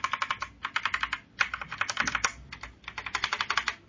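Keys of a Cosmic Byte mechanical keyboard with red linear switches being pressed in quick runs of clicks, with short pauses between runs. The keyboard is sounding fine, with no faulty key noise.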